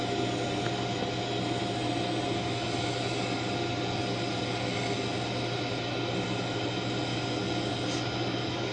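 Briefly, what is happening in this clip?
Steady whirring hiss of running lab machinery, with a constant mid-pitched tone and a low hum underneath and a few faint ticks.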